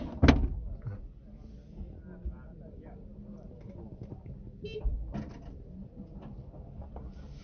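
A single sharp thump about half a second in, then faint knocks and rustling as something is handled inside a small car's cabin.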